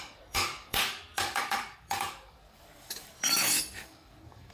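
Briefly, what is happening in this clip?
A metal rod tapping the aluminium plate being seated over the crankshaft of a Honda Wave S100 engine.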